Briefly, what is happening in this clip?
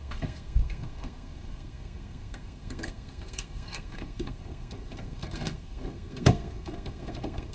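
Irregular small metallic clicks and taps of a screwdriver and mounting screws on a metal CPU tower cooler as its screws are threaded in by hand, with a few sharper knocks now and then.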